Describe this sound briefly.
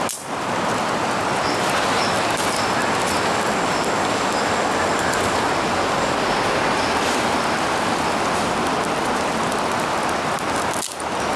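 Steady rushing of a river.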